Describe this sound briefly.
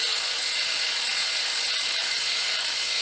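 Compact DeWalt Atomic 1/2-inch cordless impact wrench hammering steadily on its high setting as it drives a 7-inch lag bolt into a timber beam. The bolt runs into a knot in the wood, and the wrench struggles to sink it.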